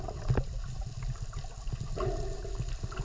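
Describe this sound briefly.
Muffled rushing and gurgling of water as heard by a microphone underwater, over a steady low rumble, with irregular swishes that come and go.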